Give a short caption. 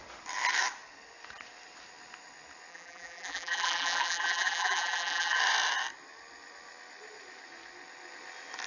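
Dremel rotary tool spinning a felt polishing wheel against the soldered metal joint of a soap dispenser pump: a steady whine with a rubbing scrape.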